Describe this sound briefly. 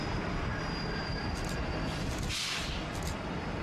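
Airbus A330 jet engines on landing: a steady rumble and rush as the airliner flares and touches down, with a faint high engine whine slowly falling in pitch.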